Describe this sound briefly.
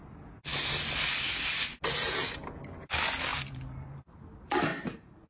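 Glazed food sizzling and hissing on a hot grill, heard in a string of short bursts that start and stop abruptly.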